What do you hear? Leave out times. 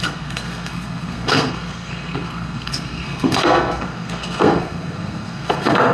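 Scattered metallic clinks and knocks as a motorcycle's front brake caliper is handled and slid back over the brake disc, several sharper clacks among lighter taps, over a low steady hum.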